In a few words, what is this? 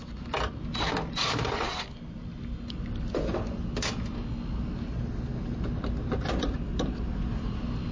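impact driver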